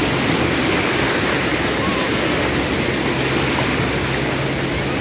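Sea surf: small waves breaking and washing up over sand and around rocks at the water's edge, a steady rush of foaming water.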